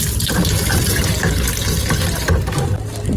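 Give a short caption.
Kitchen tap running into a stainless steel sink.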